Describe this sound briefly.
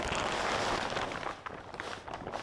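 Potting mix pouring from a plastic bag into a planter box.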